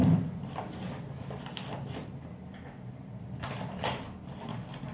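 Handling noises in a small room: a loud low thump just after the start, a sharper knock about four seconds in, and small clicks and rustles between.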